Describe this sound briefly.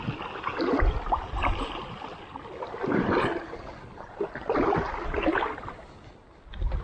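Someone wading in a shallow stream.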